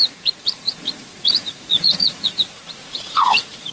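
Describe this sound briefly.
Newly hatched Aseel chicks peeping, a steady run of short high chirps.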